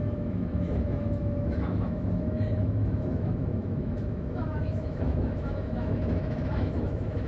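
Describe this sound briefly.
Light rail tram running along its line, heard from inside the passenger car: a steady rumble of wheels and running gear with a steady whine held throughout. Faint passenger voices sit in the background.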